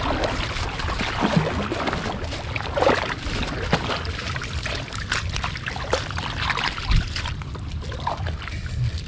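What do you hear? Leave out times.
Shallow muddy paddy water splashing and sloshing, again and again, as a woven bamboo basket is scooped and dragged through it, with water trickling off the basket as it is lifted.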